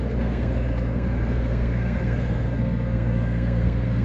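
Car engine and tyre noise heard from inside the moving car's cabin: a steady low hum.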